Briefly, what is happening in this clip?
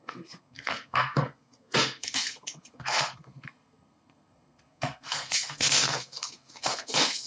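A 2018-19 Upper Deck Ice hockey card box being opened by hand: cardboard and pack wrappers rustle, crinkle and tear in a run of short, sharp bursts.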